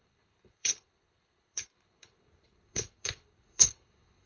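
Casino chips clicking as they are set down and stacked on the box numbers of a craps layout: six or seven short, sharp clicks at irregular intervals.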